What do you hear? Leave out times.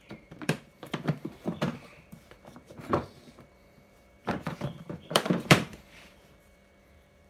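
Hard plastic Makita tool case being handled.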